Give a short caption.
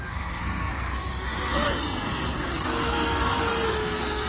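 80 mm electric ducted fan of an FMS Rafale model jet whining in flight, its pitch wavering with the throttle.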